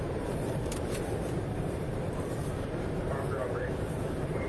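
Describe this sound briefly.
Police patrol car siren wailing in slow rising and falling sweeps, over steady engine and road noise from the pursuing vehicle at highway speed.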